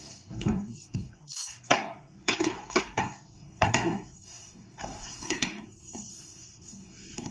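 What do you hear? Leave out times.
Long thin metal rolling pin (oklava) rolling and knocking on a wooden table as a sheet of dough is rolled out around it: irregular clacks with a light metallic clink, some louder than others.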